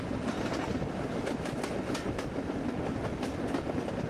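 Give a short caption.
Class 37 diesel locomotive's English Electric V12 engine working hard under power ahead of the train, heard from an open carriage window with wind rush. Wheels click over rail joints now and then.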